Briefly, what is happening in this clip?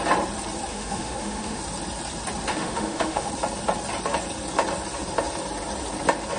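Water from a garden hose running down through a wire bird cage and splashing into its plastic tray, with irregular clicks and rattles of the metal bars as hands scrub them.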